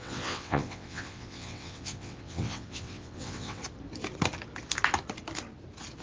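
A stack of Pokémon trading cards being squared up and shuffled by hand: irregular soft clicks, taps and the rustle of cards sliding against each other.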